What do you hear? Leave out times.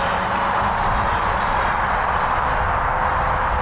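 The 50 mm electric ducted fan of a radio-controlled Avro Vulcan model whines in flight over a broad rush of air. Its pitch sags slightly.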